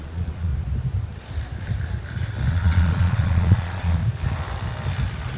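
Wind buffeting the microphone: an uneven low rumble, with a faint hiss of breeze over it.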